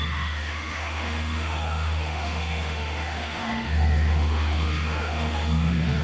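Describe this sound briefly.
Electric machine polisher running steadily on a car's painted door panel, working correcting cream into the paint to cut out a scuff.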